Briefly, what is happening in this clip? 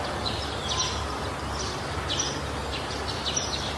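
Outdoor evening ambience.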